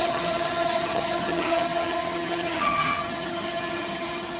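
Amtrak passenger train rolling past and away on the track, with a steady, slightly wavering whine over the rail noise. The sound eases a little about three seconds in as the last coach clears.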